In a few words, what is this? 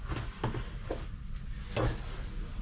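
footsteps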